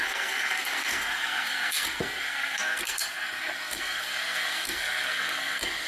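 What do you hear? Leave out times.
Delonghi Dedica Maestro Plus (EC950) automatically frothing milk: a steady, loud steam hiss over a low, regular pulsing from the machine's pumps, with a few sharp clicks and knocks. A small air pump feeds air into the milk intermittently between bursts of steam.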